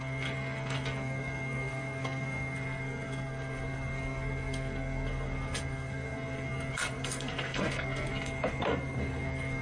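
A steady hum, then a handful of sharp metallic clicks and clinks from about seven to nine seconds in, as ER collets and tooling are handled during a collet change on a milling machine.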